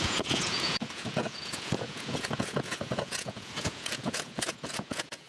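Hand auger boring a hole in a wooden plank: irregular creaks and cracking clicks as the bit cuts into the wood, dying down near the end.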